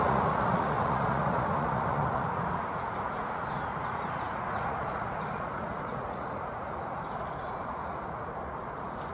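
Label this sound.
long-tailed tit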